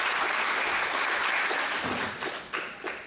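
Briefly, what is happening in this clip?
Audience applauding.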